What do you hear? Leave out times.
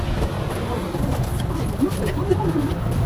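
Busy city-street background noise with a steady low rumble, as the recording moves along a sidewalk.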